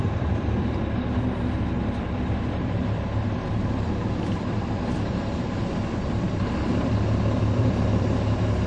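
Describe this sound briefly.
On-board sound of a NABI 40-SFW transit bus's Caterpillar C13 inline-six diesel engine running as the bus drives, heard from inside the bus. The engine drone grows louder and softer by turns.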